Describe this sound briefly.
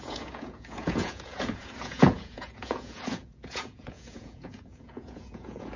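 Cardboard box being handled and opened: scattered taps and scrapes of hands on the box and short tearing sounds.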